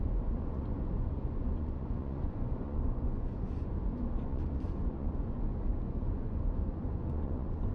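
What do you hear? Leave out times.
Car interior road and engine noise while driving at about 50 mph.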